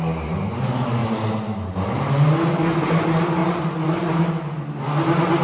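Engines of a twin-engine Honda Civic hatch running under throttle. The revs rise and fall a few times, with a steadier stretch in the middle.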